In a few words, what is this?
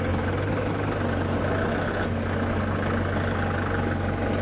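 vehicle engine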